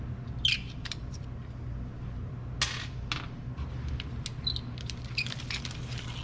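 Scattered light clicks and taps as small CVT primary clutch parts are handled on a workbench with a screwdriver. The clicks come more often in the second half, over a steady low hum.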